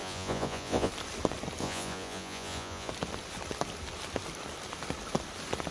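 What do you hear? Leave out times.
Mountain stream cascading: a steady rush of water with many small, irregular splashes.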